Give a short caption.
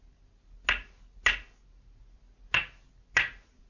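Tok sen massage.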